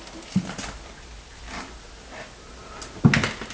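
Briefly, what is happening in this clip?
Scattered footsteps and small knocks of someone walking through an empty room.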